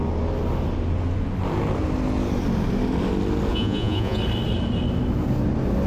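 Motorcycle engine running at low revs amid passing road traffic, a steady engine hum whose pitch drifts up and down. A brief high-pitched squeal about three and a half seconds in.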